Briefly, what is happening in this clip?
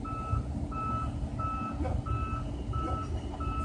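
Volvo EC210 excavator's travel alarm beeping repeatedly over its running diesel engine, heard from inside the cab.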